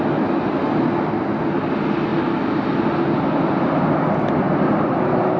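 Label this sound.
jet engine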